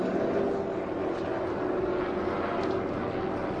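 A pack of NASCAR Cup Series stock cars running at speed, their V8 engines blending into a steady, even drone.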